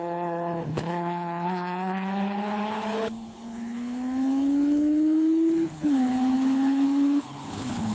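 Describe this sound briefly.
Hillclimb race cars' engines at full power, the engine note climbing and dropping again and again as the cars accelerate, shift gear and lift off. Several separate passes follow each other with abrupt changes between them.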